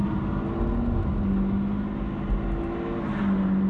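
Ferrari FF's V12 engine heard from inside the cabin while driving, a steady engine drone over road noise. The engine note shifts about a second in and rises again around three seconds in.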